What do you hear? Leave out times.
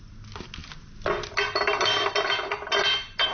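A few light knocks.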